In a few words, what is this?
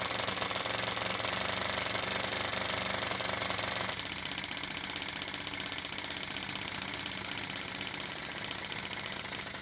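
model steam engine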